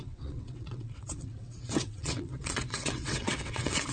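Rupiah paper banknotes being handled, with soft rustling and a few small clicks and taps, the sharpest about two seconds in.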